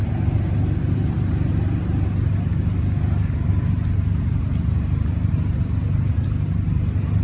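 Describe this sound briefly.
Steady low hum of a running motor.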